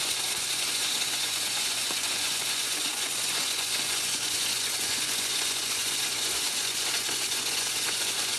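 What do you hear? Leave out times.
Small electric branch chipper running with a steady motor hum while it cracks whole corn kernels: a continuous clattering, rattling hiss of kernels being chopped and thrown out.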